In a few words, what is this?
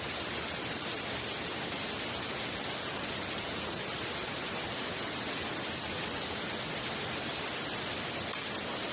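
waterfall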